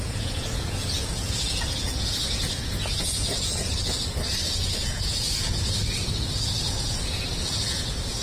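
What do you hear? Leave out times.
Steady high chirring of insects, with a low rumble underneath and a couple of brief high chirps.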